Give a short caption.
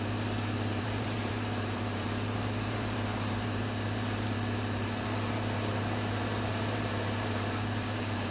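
A fire apparatus diesel engine runs steadily at a constant fast idle, a deep, even hum that fills the sound.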